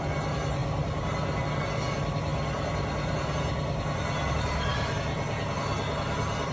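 Steady, loud rumbling background noise with a hiss, unchanging throughout.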